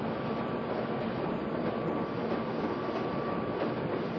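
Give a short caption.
Steady engine-room din of a running Rice and Sargent cross-compound Corliss steam engine: a continuous loud mechanical rumble with a steady hum.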